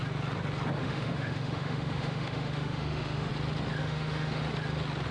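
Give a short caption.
Mitsubishi Fuso 220PS truck's diesel engine running on the road as it hauls an excavator, with steady road and wind noise.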